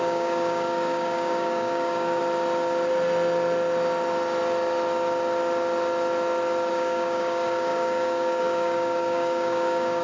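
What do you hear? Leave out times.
A 500-ton hydraulic press running with a loud, steady multi-tone whine as its ram squashes a fitness ball.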